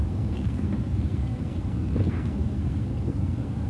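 A steady low background rumble with a few faint, short crinkles and taps as aluminium foil is folded over a hair section with a comb.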